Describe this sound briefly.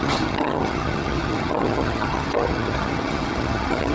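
About seven scattered light knocks and clinks of tools and parts being handled at the workbench, over a steady low hum.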